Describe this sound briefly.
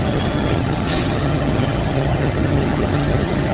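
City street noise: a steady rumble of traffic and activity.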